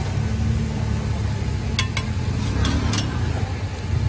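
A metal spatula clinking against the frying pan and plate several times, in quick pairs from about two seconds in, over a steady low rumble.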